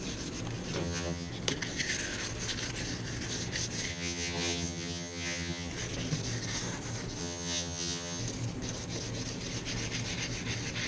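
Fine 2500-grit wet sandpaper rubbed lightly back and forth over the matte clear coat on a motorcycle fuel tank, making a continuous soft rasp of many short strokes. The sanding is only meant to smooth the clear coat, not remove it.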